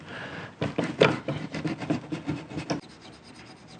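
Knife blade trimming a cork sheet along the edge of a wooden vise jaw: a run of short scratchy cutting strokes that stops about three seconds in.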